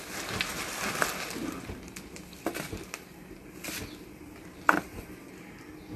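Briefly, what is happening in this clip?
Plastic sheet rustling and crinkling as a dry sand-and-cement mix is turned over on it, with a metal trowel scraping through the mix and a few sharp clicks.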